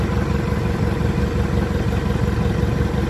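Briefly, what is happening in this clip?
Motorcycle engine idling steadily.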